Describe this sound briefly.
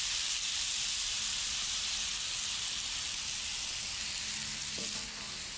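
Sliced bell pepper, carrot, onion, tomato and thyme sizzling loudly in hot oil in a frying pan, just after being tipped in.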